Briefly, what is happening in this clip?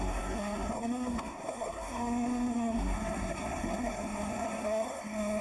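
Rally car engine running hard, heard from inside the stripped cockpit. Its pitch falls and climbs back several times over the stretch.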